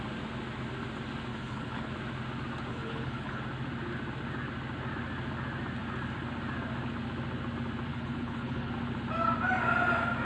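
Small 5-volt CD-drive motor spinning a belt-driven pulley, running with a steady hum. About nine seconds in, a short, louder pitched call sounds over it, like an animal calling in the background.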